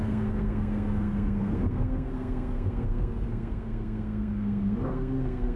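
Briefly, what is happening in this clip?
Chevrolet Corvette C8 Z06's flat-plane-crank V8 under way.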